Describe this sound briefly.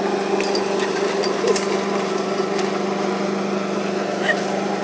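A steady low machine hum runs throughout. Under it is a faint hiss of a wooden sledge's runners sliding over snow, with a few small clicks.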